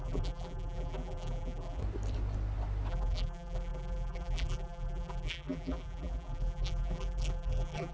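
Close-miked chewing of a mouthful of spicy Samyang instant noodles, with irregular wet mouth clicks and a sharper click near the end, over a steady low hum.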